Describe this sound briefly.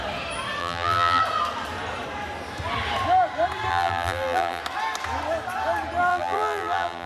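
Gym crowd and mat-side coaches shouting over one another, many overlapping yells echoing in the hall, with a few scattered thumps.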